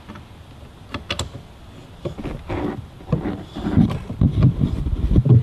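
Hand tool tightening a motorcycle exhaust clamp: light metal clicks at first, then a quicker run of louder clicks and knocks in short strokes from about three seconds in.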